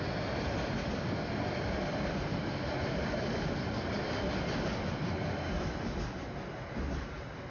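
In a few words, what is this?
freight train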